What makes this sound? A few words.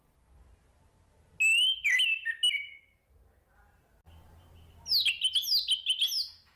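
thrush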